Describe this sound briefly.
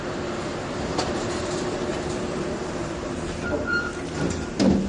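Elevator doors sliding shut.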